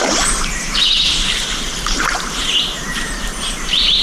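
A splash at the water surface from a noisy topwater lure worked for peacock bass, sharpest right at the start with a weaker splash about two seconds in. A few faint bird chirps sound over the quiet outdoor background.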